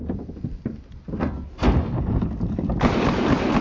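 Knocks and a thud, then from about three seconds in a sustained burst of fully automatic fire from an H&K UMP45 .45 ACP submachine gun.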